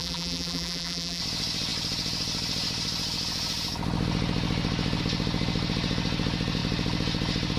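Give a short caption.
Belt-driven table circular saw cutting coconut wood, powered by a stationary engine running steadily.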